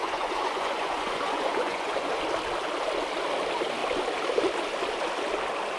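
Shallow creek water rushing steadily over flat rock ledges and riffles.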